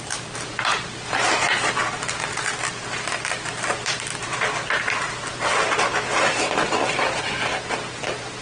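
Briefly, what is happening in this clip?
Paper and a rolled diamond painting canvas being handled and its protective paper opened: rustling and crinkling with many scattered light clicks and taps.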